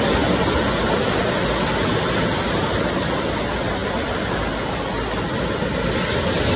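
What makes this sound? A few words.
ocean waves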